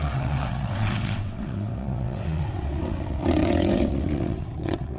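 Dirt bike engines running and revving, louder about three and a half seconds in.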